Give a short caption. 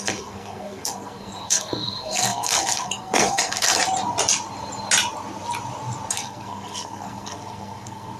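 Mouth chewing a bready, pizza-like pastry, picked up close by a lapel mic.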